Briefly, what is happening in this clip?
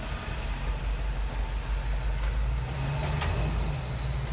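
Rock-crawling 4x4's engine running low and steady as the vehicle crawls over rock.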